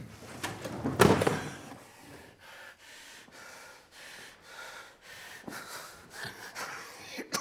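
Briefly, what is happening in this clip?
A man coughing harshly with wheezing breaths.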